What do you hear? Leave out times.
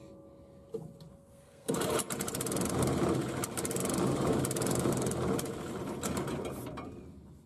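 Small gasoline engine on an irrigation wheel-line mover being pull-started again and again. It gives a few short bursts.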